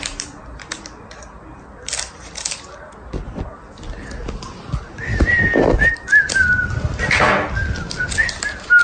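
Whistling: a run of short, wavering notes that step gradually down in pitch, starting about four and a half seconds in. Under it, a couple of bursts of rustling from a trading-card pack's wrapper being opened.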